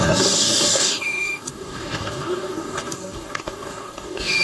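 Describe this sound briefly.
Scuba regulator breathing heard underwater.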